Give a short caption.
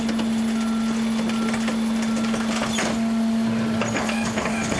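Rear-loading garbage truck running its compactor: a steady hum from the engine and hydraulics, with knocks, cracks and crunching as the packer blade crushes furniture in the hopper.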